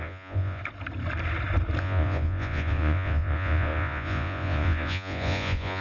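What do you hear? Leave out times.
Surf water rushing and splashing over a surfboard, picked up by a camera mounted on the board's nose as a loud, muffled rumble with wind buffeting the microphone.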